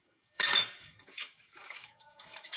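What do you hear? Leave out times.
Plastic cling film crinkling while a china plate of covered dough is handled, with small scattered clicks and rustles.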